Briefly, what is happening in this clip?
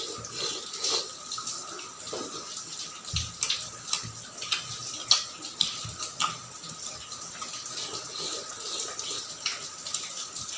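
Close-miked eating sounds: wet chewing and lip smacking while fingers mash and mix rice with curry on a steel plate, a string of irregular soft clicks and squelches. Under it a faint steady whine.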